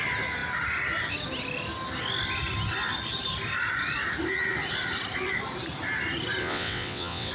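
Birds calling and chirping, many short overlapping calls, with a single sharp click near the end.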